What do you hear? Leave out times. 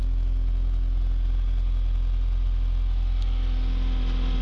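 Case SR130 skid steer loader's 49 hp diesel engine idling steadily.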